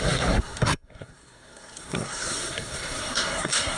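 Small sea waves splashing and sloshing against an action camera held at the water's surface. About a second in, the sound suddenly drops away to a quiet, muffled hush as the camera dips under, and the splashing comes back about two seconds in.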